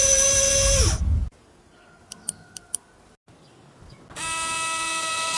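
A small battery-powered DC motor runs with a steady whine and stops about a second in. A few light clicks follow. Then a second small motor runs for about a second and a half and winds down in pitch near the end.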